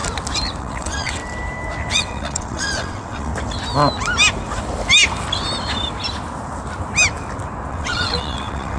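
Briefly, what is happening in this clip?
Canada geese and gulls calling: a scattered run of short, sharp, high calls.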